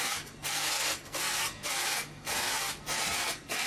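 Aerosol spray can hissing in short, regular bursts, about seven in four seconds, each under half a second, as the nozzle is pressed and released on each pass.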